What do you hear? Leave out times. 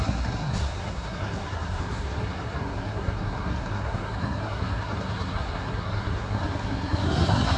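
Convoy of Scania semi-truck tractor units rolling slowly past, their diesel engines running at low speed.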